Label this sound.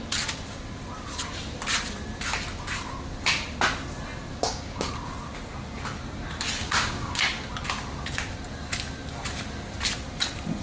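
clicks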